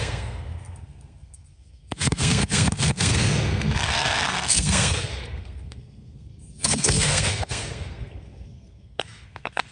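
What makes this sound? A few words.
fireworks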